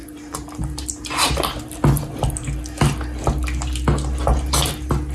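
A wooden spoon stirs thick, sticky muscat halwa with melting ghee in a heavy pot, making wet squelching smacks and sharp clicks against the pot, irregular and several a second at times. A faint steady hum runs underneath.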